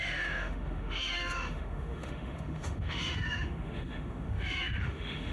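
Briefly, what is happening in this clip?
Stray cat meowing over and over in a husky, hoarse voice.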